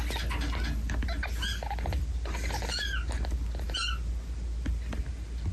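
A very young kitten giving three faint, high mews about a second apart, over the soft rustle of a fleece blanket as it is stroked.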